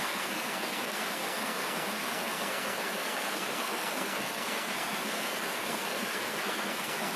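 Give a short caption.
Small waterfall and stream cascading over rocks: a steady rushing of water.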